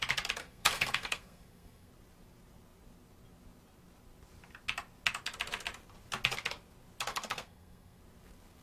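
Typing on a computer keyboard: quick runs of keystrokes near the start, a pause of a few seconds, then several more runs from just past halfway.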